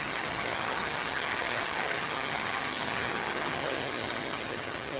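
Steady rushing background noise with no distinct knocks or steps, swelling slightly in the middle and easing off toward the end.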